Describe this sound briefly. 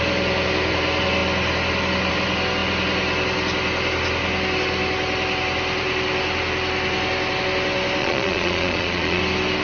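Diesel engine of a tracked Claas Crop Tiger 30 combine harvester running steadily as the machine crawls up steel ramps onto a trailer.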